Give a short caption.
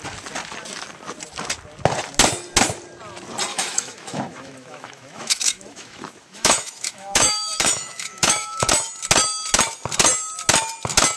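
Gunshots at steel targets in a timed cowboy action shooting stage.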